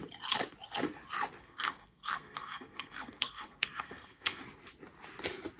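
A Pringles potato crisp being bitten and chewed, a quick run of irregular crunches that keeps going as it is chewed up.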